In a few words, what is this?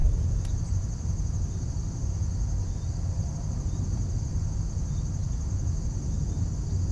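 insects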